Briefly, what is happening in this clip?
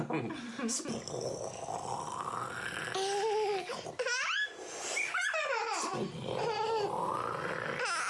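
Adults laughing while a baby giggles and squeals as he is played with.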